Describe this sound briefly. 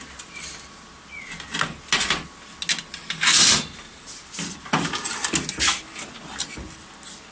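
Handling noises: scattered knocks, clicks and rubs of hands and a hand-held camera against the K40 laser cutter's housing and control panel.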